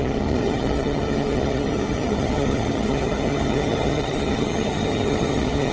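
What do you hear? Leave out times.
CFM International LEAP-1B turbofan engine of a Boeing 737 MAX 8 starting up: a steady hum with a faint rising high whine.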